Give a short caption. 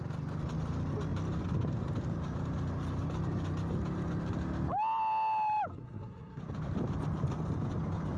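A motor vehicle's engine runs steadily, mixed with road noise.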